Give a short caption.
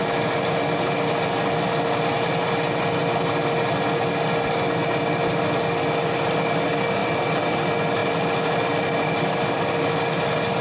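A CNC milling machine's spindle running with a small end mill cutting thin aluminium plate. It makes a steady whine with several held tones over a continuous noisy cutting hiss.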